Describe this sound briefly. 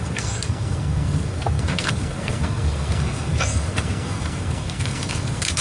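Bamboo poles and wooden sticks knocking and rattling while being handled and fitted into a lashed frame: scattered sharp clicks and taps over a steady low hum.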